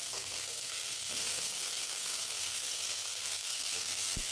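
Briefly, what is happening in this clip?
Diced radish and potato frying in hot mustard oil in a wok, with a steady sizzling hiss.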